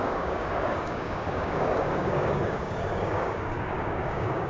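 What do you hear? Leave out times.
Jet engines of a Boeing 767-300 freighter flying in to land.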